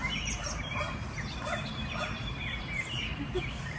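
Scattered short bird chirps, several a second at irregular spacing, over a steady low outdoor rumble.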